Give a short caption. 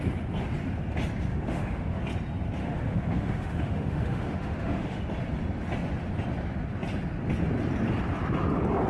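Norfolk Southern freight train's covered hopper cars rolling past.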